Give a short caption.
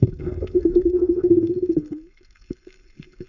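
Underwater sound on a spearfishing dive.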